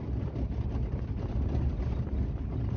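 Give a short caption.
Vehicle driving along a dirt road, heard from inside.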